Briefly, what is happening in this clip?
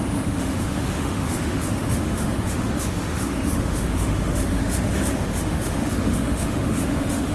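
Blue colored pencil scratching on paper in quick repeated back-and-forth shading strokes.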